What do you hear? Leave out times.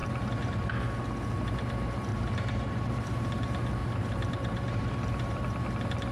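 Ashford Elizabeth II spinning wheel running steadily under treadling, with a few light clicks; the wheel is out of balance and in need of oiling.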